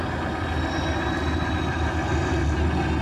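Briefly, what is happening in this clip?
Steady low mechanical rumble and hum, with a faint high whine above it.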